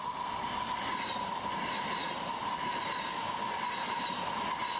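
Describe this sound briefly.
FS ETR 450 Pendolino electric tilting train approaching and running past at speed.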